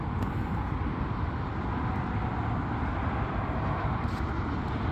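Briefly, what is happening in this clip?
Steady rumble of road traffic.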